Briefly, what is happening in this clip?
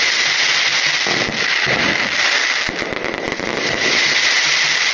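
Fireworks going off.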